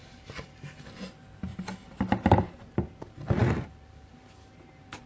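Handling noises from craft supplies, a stencil sheet and paste jars, being moved about: a string of rustles, taps and knocks, loudest in the middle, then it settles.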